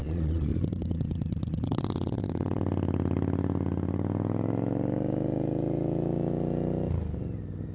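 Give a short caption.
2018 Indian Scout Bobber's V-twin with Vance & Hines exhaust, running unevenly with a few sharp cracks.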